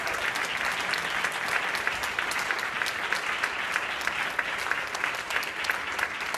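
Audience applauding, a dense steady clatter of many hands clapping that cuts off suddenly near the end.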